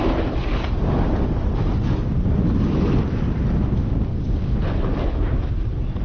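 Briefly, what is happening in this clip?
Wind buffeting a moving camera's microphone during a downhill snowboard run: a steady low rumble.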